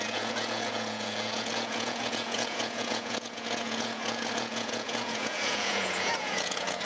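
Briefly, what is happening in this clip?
Turbocharged pulling tractor engine running steadily.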